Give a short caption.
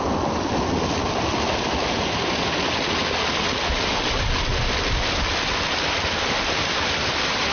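Mountain waterfall: a steady rush of falling water splashing onto rocks.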